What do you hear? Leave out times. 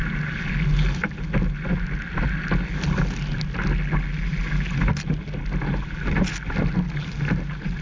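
Kiteboard skimming fast over choppy sea, heard close to the board: a steady rush of water and wind buffeting the microphone.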